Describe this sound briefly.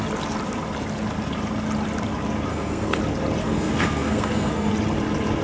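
Engine idling steadily under gusts of wind on the microphone.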